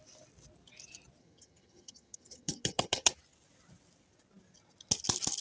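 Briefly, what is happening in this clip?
Plastic lollipop toy balls being handled and turned over in the hands, clicking and rustling in several short bursts of rapid clicks.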